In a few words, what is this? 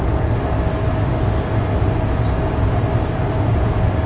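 camera shutter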